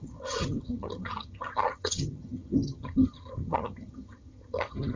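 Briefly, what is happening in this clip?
Close-miked slurping and chewing of Chapagetti black bean instant noodles: wet, irregular mouth smacks and sucking sounds.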